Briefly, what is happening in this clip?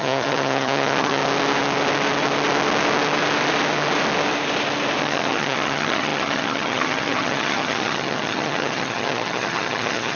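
Motorcycle engine running at road speed under heavy wind rush on the microphone; the engine note rises slowly a couple of times as the bike pulls harder.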